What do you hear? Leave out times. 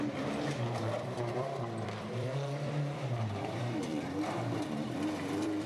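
Small pickup truck engines revving hard and easing off over and over as the trucks are driven flat out over a rough dirt course.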